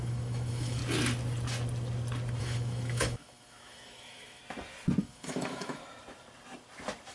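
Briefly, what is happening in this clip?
Hands scooping foamy tire-mounting paste off a tire and steel wheel into a plastic bucket: soft scraping and a few light knocks over a steady low hum.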